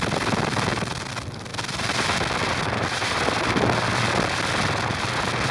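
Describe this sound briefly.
Wind rushing over the microphone of a moving motorcycle, over the steady low hum of its engine.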